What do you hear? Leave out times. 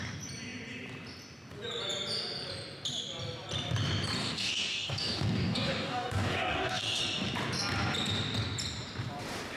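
Live basketball play on a hardwood gym court: a basketball dribbling and bouncing on the floor, with short knocks and players shouting now and then.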